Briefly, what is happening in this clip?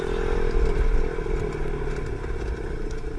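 Small 50cc four-stroke pee-wee dirt bike engine running under throttle, its pitch wavering up and down as the rider works the throttle. Low wind rumble on the microphone and a few sharp knocks come in as the bike goes over the bumpy track.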